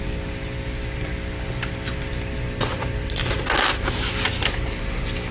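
Hard plastic Lego Hero Factory pieces clicking and knocking softly as they are handled and fitted together, with a short burst of clicks and rustling about four seconds in, over a faint steady hum.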